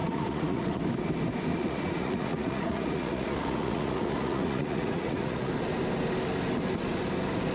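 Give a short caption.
Motorbike-powered rail cart (a San Cipriano 'brujita') riding along the railway track: a steady engine drone mixed with the rumble and clatter of wheels on the rails.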